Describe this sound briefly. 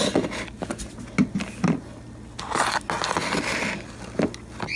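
Plastic containers and bottles being handled and set down on a stone countertop: a few light knocks and clicks among stretches of rustling and shuffling.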